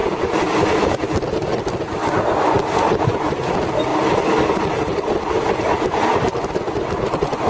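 Steady running noise of a moving vehicle heard from on board: a continuous rumble with rapid rattling and clatter.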